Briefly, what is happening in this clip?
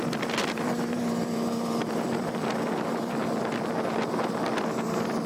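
Speedboats running at high speed: engine noise mixed with rushing water and heavy wind on the microphone.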